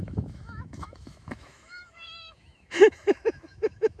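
Low rumble, then a short wavering vocal sound about two seconds in. From about three seconds in comes a fast run of loud vocal bursts, about five a second.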